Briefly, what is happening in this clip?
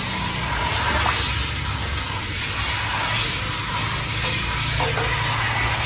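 Hand-held shower sprayer at a salon backwash basin running water onto a client's hair and into the basin, a steady hiss of spraying water.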